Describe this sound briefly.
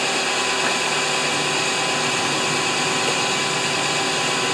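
GM pickup truck's Vortec engine idling steadily, shortly after its first start following months of storage.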